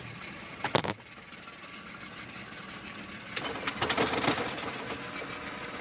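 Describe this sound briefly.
Boat engine idling with a few sharp clicks.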